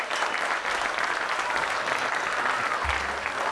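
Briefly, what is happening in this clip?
A large audience applauding steadily, a dense mass of clapping.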